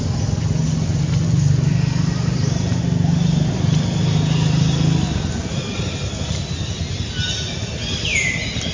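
Low steady hum of a motor vehicle engine that stops about halfway through. Near the end there is a short falling chirp.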